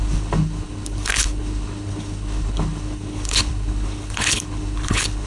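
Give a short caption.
Slime being pried and pulled out of the compartments of a plastic palette.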